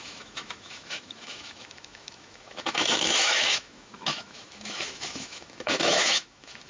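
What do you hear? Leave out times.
Ceramic blade of a small folding knife slicing through paper.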